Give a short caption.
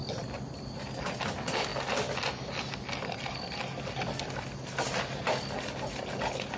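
American Bully dog eating dry kibble fast from a bowl: irregular crunching and chomping all through, with snuffling at the food.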